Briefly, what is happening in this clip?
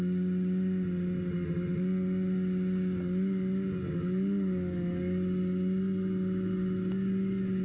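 Ski-Doo 600 RS race snowmobile's two-stroke twin engine running under way at a steady pitch, heard from the rider's seat.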